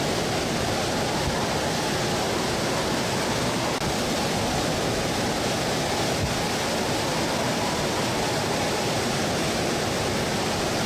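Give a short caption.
Hurricane wind and rain heard from inside a vehicle, with a low steady hum beneath.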